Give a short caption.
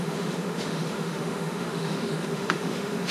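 Steady low hum with a few faint scrapes and taps.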